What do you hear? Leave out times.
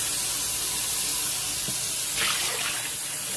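Water running from a kitchen tap into a stainless steel sink, a steady rush.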